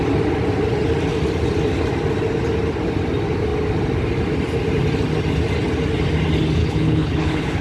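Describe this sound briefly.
A passenger train hauled by an electric locomotive rolls in along the platform.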